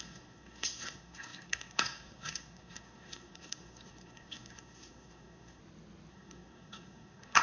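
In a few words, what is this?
plastic capsule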